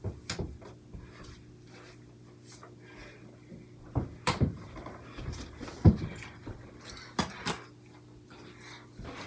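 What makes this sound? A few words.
basketball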